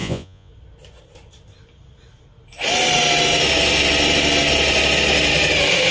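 Cordless drill boring a hole in the trike's steel frame tube, so that rubber grommets can be fitted. It starts about two and a half seconds in and runs steadily with a whine that sags slightly in pitch soon after it starts.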